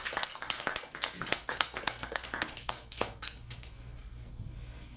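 A small group applauding with hand claps that thin out and die away about three and a half seconds in.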